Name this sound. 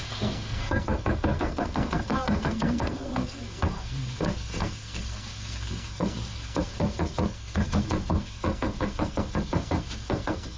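frying, knife chopping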